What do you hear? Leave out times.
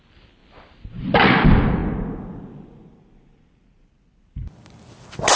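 Driver heads striking golf balls off a tee in an indoor hitting bay.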